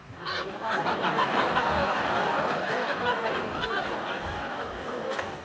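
Studio audience laughter, breaking out suddenly about half a second in and dying away near the end.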